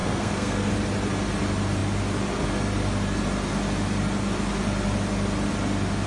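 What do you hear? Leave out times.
PE/PP plastic film washing line running: a loud, steady machinery noise with a low hum that fades in and out, and water churning in the washing tanks.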